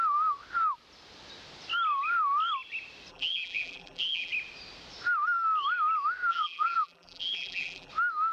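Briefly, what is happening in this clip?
Songbirds singing in woodland: short high whistled notes falling in pitch, repeated again and again.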